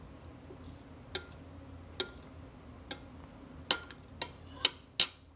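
Metal spoon clinking against a plate: about seven sharp, unevenly spaced clinks, the loudest near the end.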